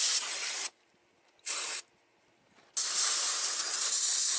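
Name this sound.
aerosol spray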